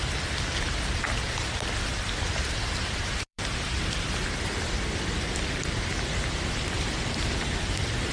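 Steady rain falling, with a few sharp single drop ticks standing out near the start and later on. A split-second gap of silence cuts in a little over a third of the way through.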